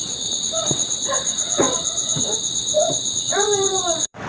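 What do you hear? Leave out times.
Insects trilling in a steady, high, rapidly pulsing buzz.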